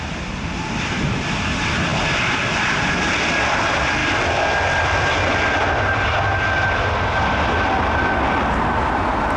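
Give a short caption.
Airbus A220 jet's Pratt & Whitney PW1500G geared turbofans running at low thrust.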